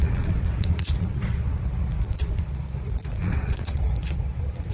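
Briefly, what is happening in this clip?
Shell of a cooked egg being peeled by hand.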